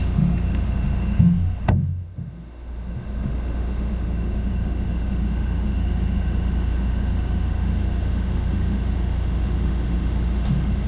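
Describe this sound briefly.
Steady low room hum, with light handling noise from polishing a trumpet bell.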